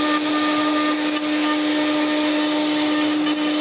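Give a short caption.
LH-8101 CNC router's spindle running at speed: a steady high hum over an even hiss, unchanging throughout.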